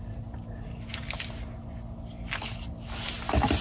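Handling noise in a truck cabin over a low steady hum: a few faint clicks and rustles, then a cluster of louder knocks and thumps near the end.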